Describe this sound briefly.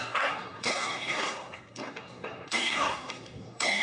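Metal spatula scraping and knocking against a metal kadai while stirring a thick egg curry, in irregular strokes with a few sharper clanks.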